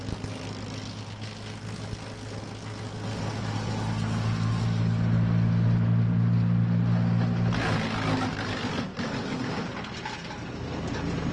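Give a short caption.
Vermeer BC625A wood chipper running on its 25 hp Kohler Command Pro gas engine while wood is fed through it, with crackling and splintering over a steady engine hum.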